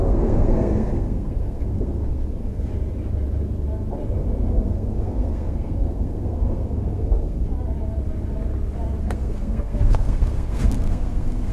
On the World Listening Day of 2012 - 18th july 2012. From a soundwalk in Sollefteå, Sweden. Shopping food at Coop Konsum shop in Sollefteå. WLD